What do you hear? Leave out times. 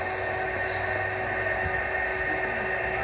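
Model railroad coal train running on the layout.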